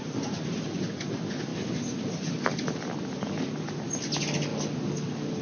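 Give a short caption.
Hummingbirds at feeders giving rapid chattering calls.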